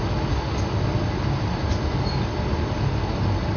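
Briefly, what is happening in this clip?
A steady low background rumble, with a few faint ticks as a kitchen knife slices peeled bananas into a steel bowl.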